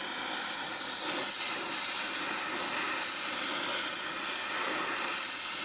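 Gas torch burning with a steady, loud hiss while heating a hardened steel shaft to anneal it.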